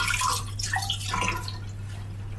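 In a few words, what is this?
water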